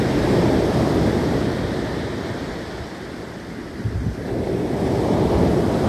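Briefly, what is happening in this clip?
Rough sea surf: waves breaking over a concrete breakwater and washing in on the shore.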